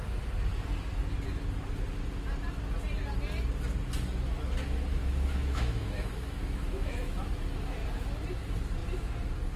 Workers and bulldozers in the street
Barcelona, Spain